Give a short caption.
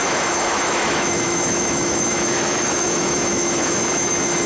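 Electric motor and pusher propeller of an EasyStar RC plane running at a steady high-pitched whine in flight, heard loudly from a camera mounted on the plane itself. Rushing wind noise from the airflow runs underneath.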